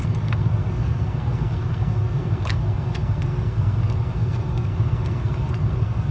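Steady low background hum with a few faint, scattered plastic clicks and taps as the changeover hose is worked into the Dyson DC40's ball housing.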